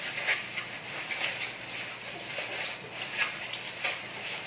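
Clear plastic bag holding chicken pieces in marinade, rustling and crinkling in irregular bursts as it is shaken and its top twisted closed.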